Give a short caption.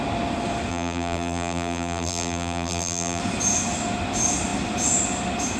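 Running sound inside a Nagoya Municipal Subway 6000-series car with its original Toshiba GTO-VVVF inverter and traction motors: wheel and track rumble under a steady whine that slowly rises in pitch.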